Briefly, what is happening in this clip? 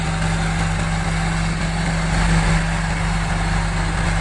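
Heavy engines of a loaded log truck and the crawler loader pushing it up a muddy slope, running steadily under load.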